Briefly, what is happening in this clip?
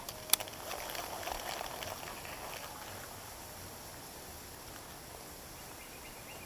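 Maguro Escuro baitcasting reel during a cast.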